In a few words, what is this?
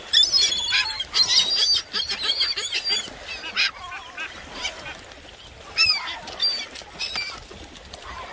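gull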